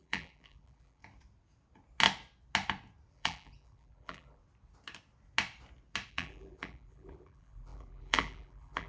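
Screwdriver with a hacksaw-notched Torx bit clicking in a pin-type security Torx screw on a plastic battery pack as the screw is worked loose. A string of sharp, unevenly spaced clicks, the loudest about two seconds in and again near the end.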